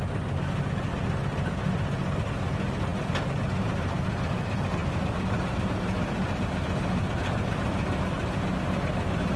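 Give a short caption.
John Deere 5310 tractor's diesel engine running steadily with a steady hum, powering a front-mounted Gahir multi-crop harvester that cuts and threshes standing paddy. A few light ticks sound over the machinery.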